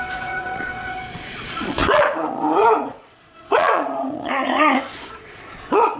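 A dog barking loudly at the TV, in about three bursts starting two seconds in. Each bark trails into a short, wavering yowl. Steady TV sound plays quietly under the first part.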